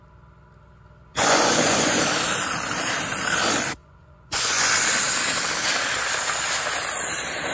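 Harbor Freight gravity-feed handheld soda blaster firing baking soda on compressed air against a steel wheel: a loud, steady hiss that starts about a second in, breaks off for half a second around four seconds, then runs again until it cuts off just before the end.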